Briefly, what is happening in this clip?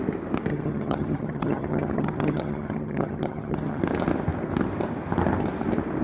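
Many consumer fireworks and rockets set off by private people across a neighbourhood at once: a continuous, dense crackle of overlapping bangs with no break.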